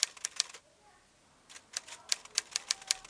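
A quick run of sharp clicks, about six a second, in two bursts with a short pause between.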